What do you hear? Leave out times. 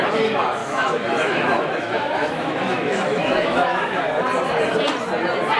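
Many people talking at once in a large room: overlapping crowd chatter with no single voice standing out.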